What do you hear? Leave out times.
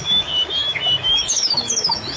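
Many birds chirping and trilling over one another above the steady babble of a river, with a low rumble now and then.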